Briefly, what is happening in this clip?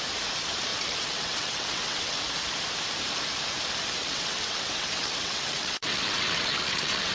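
Steady rush of a rocky mountain stream and small waterfall, running water over stones.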